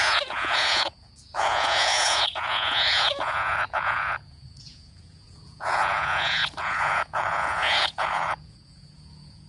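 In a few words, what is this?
kingfisher chick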